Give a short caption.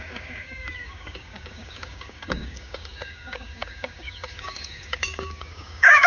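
Chickens pecking at feed, a scatter of light ticks.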